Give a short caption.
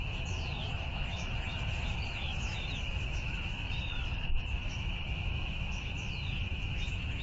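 A steady high-pitched outdoor chorus of calling animals, with many short falling chirps above it and a low rumble beneath.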